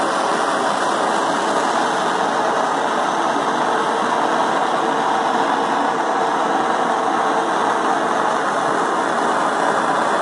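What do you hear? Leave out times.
Handheld gas torch burning with a steady hiss as its flame scorches the surface of a rough cedar fence picket.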